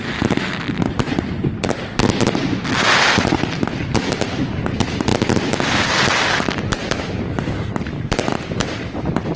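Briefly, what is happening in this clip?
Fireworks going off: a rapid, irregular string of sharp bangs and firecracker reports, with crackling hiss from bursting shells that swells up several times.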